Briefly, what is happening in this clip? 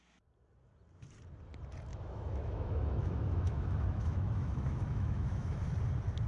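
Wind buffeting the microphone.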